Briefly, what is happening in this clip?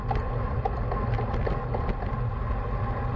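Wind rushing over the microphone of a camera carried by a racing cyclist riding in the pack, a loud steady low rumble with road and tyre noise. Short sharp clicks are scattered through it.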